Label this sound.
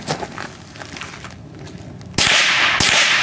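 rifle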